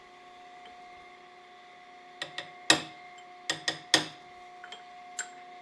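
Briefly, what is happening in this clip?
Hammer blows on a steel punch held against a camshaft to straighten a bent shaft: a quick run of sharp metallic strikes with a short ring.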